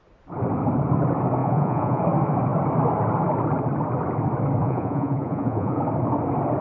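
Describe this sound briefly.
Loud, steady underwater rumble of a bottom trawl's groundrope and rollers dragging across the seabed.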